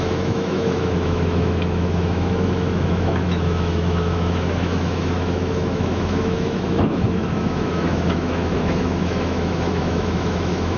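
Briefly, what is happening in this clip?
Heavy diesel engine of a Volvo crawler excavator running steadily under digging load, with a higher whine coming and going over the deep hum and a few short knocks.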